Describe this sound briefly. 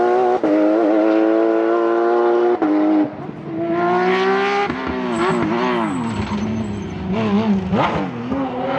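Porsche 911 rally cars' flat-six engines at high revs, climbing through the gears with quick upshifts and passing close by, the pitch swooping down as each goes past.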